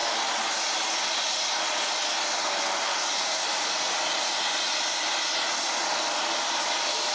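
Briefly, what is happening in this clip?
Turboprop engines of a Dornier Do 228 running steadily, an even high whine over rushing noise.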